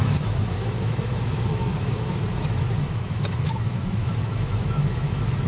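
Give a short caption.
Backhoe's diesel engine running steadily, heard from inside its cab while the machine is being operated.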